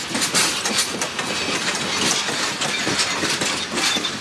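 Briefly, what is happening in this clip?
Passenger cars of a steam-hauled train rolling past, a steady rumble with wheels clicking over the rail.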